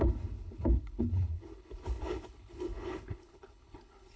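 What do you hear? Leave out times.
Pen and paper handling on a desk.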